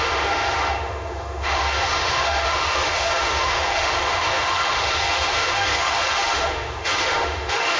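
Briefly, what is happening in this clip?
Diesel locomotive horn blowing the grade-crossing signal as a Norfolk Southern intermodal train approaches: two long blasts, a short one and a final long one.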